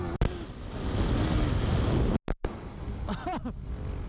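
Wind rushing over the camera's microphone as a KTM RC single-cylinder sport bike rides along, with its engine running underneath. There are a couple of sharp clicks, and the sound drops out for an instant about two and a half seconds in.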